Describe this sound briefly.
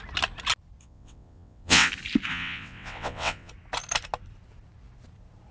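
Three rifle shots.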